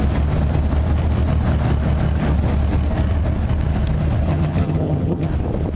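A steady, low engine drone with no let-up, and wind buffeting the microphone.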